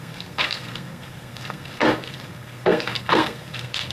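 Plastic toy lightsaber pieces being handled and fitted together: a handful of short clicks and knocks, the loudest about two seconds in and several more close together in the last second or so.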